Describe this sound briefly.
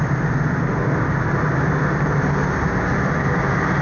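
Steady low background rumble with a low hum. It stays even throughout, with no distinct events.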